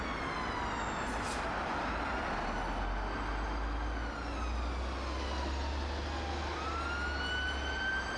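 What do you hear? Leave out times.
A Fiat Ducato emergency ambulance's siren on a slow wail. Each cycle sweeps up quickly.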